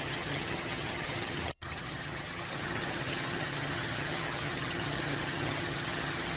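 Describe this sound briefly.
Mutton curry simmering in a pot: a steady sizzling, bubbling noise over a low constant hum.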